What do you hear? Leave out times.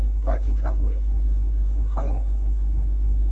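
Loud, steady electrical mains hum picked up on the narrator's microphone, with a few brief murmured voice sounds in between.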